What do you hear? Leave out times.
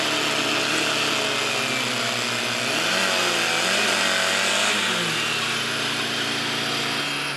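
Heavy vehicle engines running: a steady engine hum.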